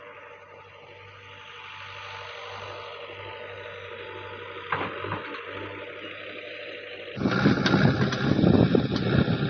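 JCB backhoe loader's diesel engine running further off, then suddenly much louder and close at about seven seconds in, with repeated knocks and rattles as the backhoe bucket digs into the soil.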